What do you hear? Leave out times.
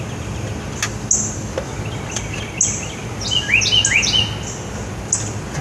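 Hand ratchet wrench clicking as a bolt is turned.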